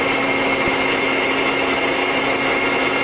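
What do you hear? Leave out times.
Short Tucano T1 in flight: the steady drone of its Garrett TPE331 turboprop engine and propeller, with a held whine over a broad rushing noise.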